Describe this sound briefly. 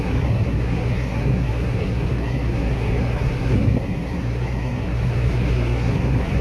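Dredger pump machinery unloading sand from a barge, running with a steady low hum, over the constant rush of a high-pressure water jet washing the sand toward the suction pipe.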